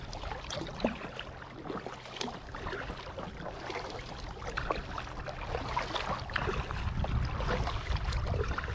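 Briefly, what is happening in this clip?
Kayak paddle strokes splashing and dripping water alongside a plastic kayak hull.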